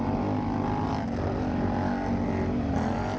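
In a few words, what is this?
ATV engine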